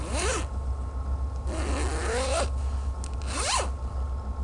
Sound effects > Objects / House appliances
OBJZipr-Blue Snowball Microphone Zipper, Jacket Nicholas Judy TDC
A jacket zipper.
jacket, foley, zipper